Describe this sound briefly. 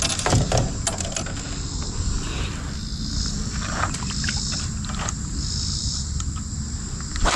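Insects chirring steadily in the background.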